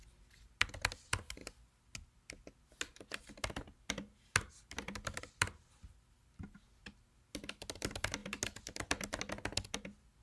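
Typing on a computer keyboard: scattered keystrokes with short pauses, then a fast, continuous run of typing for about three seconds near the end.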